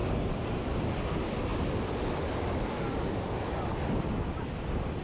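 Strong wind buffeting the GoPro's microphone in a steady rumble, with surf breaking and washing over the rocks underneath.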